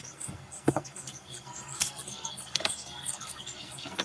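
Small plastic parts being handled: scattered light clicks and scratches, with one sharper click about a second in.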